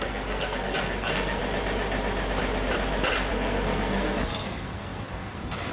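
Outdoor building-site background noise: a steady hum and rumble with a few faint taps. The background changes abruptly about four seconds in, the low hum dropping out.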